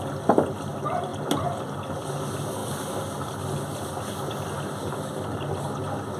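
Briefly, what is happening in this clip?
Beko front-loading washing machine tumbling wet laundry.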